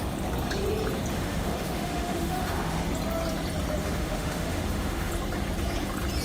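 Steady trickle and pour of water in an aquarium over a low steady hum, typical of a tank's filter running.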